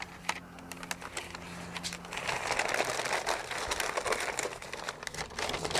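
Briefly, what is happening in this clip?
Stiff butcher paper crinkling and rustling loudly as it is folded and pressed around a smoked beef brisket, with a few brief pauses.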